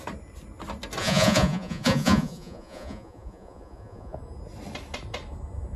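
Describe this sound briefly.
Handling noise as a coated mirror sheet is lifted from a laser cutter's metal honeycomb bed: a few light clicks.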